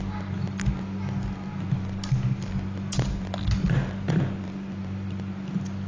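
A handful of sharp computer mouse and keyboard clicks, clustered in the middle, over a steady low electrical hum.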